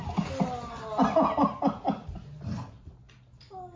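A boy crying: high whimpering cries that fall in pitch, then a run of quick sobs about a second in, fading toward the end. It is overwhelmed, happy crying at receiving a gift.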